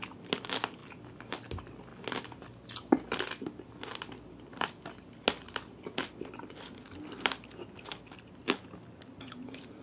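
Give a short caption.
Close-miked crunching and chewing of tanghulu, the thin hard sugar coating on candied cherry tomatoes cracking between the teeth.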